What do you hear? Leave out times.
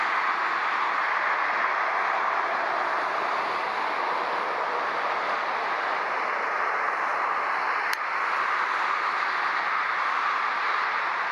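Steady, even roar of motorway traffic from the nearby autobahn.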